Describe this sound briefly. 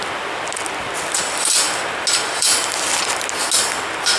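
Welded steel wire of a cattle panel clinking and knocking against metal T-stakes as it is pushed and shifted into place: an irregular string of sharp metallic knocks.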